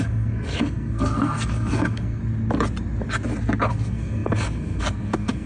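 Steel drywall knife scraping and clicking against a metal mud pan as setting-type joint compound is worked in the pan, in short irregular strokes over a steady low hum.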